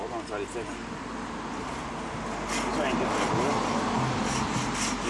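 Hand sawing into wood with an old wooden-framed bow saw tensioned by a cord, its rasping strokes growing louder from about halfway through.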